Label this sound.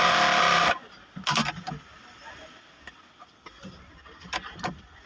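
sewing machine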